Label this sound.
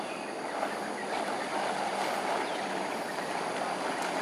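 flowing water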